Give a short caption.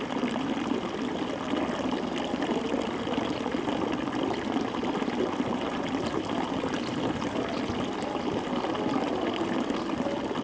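Steady rain with trickling, running water.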